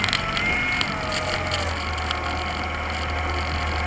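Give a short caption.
Electric motor of a Slow Stick model plane, heard from a camera on the plane, whining with a wavering pitch.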